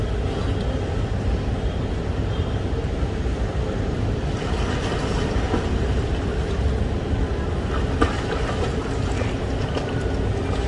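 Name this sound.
ambient rumble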